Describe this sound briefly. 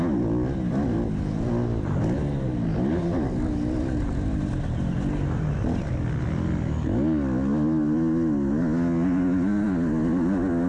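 Motocross bike engine heard from a camera mounted on the bike, revving up and falling back again and again as the rider works the throttle through the gears around a dirt track.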